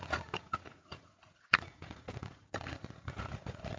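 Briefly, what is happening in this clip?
Close-up hand-eating sounds: fingers squishing and mixing rice into chicken curry on a plate, with wet mouth clicks and chewing in a run of small ticks.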